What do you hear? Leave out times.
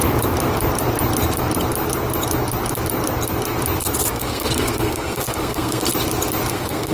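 Steady hum of a clothes dryer running in the background.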